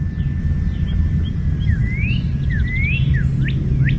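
Songbird calling: a run of short slurred rising and falling chirps and a brief buzzy trill, starting about halfway through, over a low steady rumble. A faint steady high whine, slowly dropping in pitch, is the distant electric motor of the RC E-Flite Air Tractor.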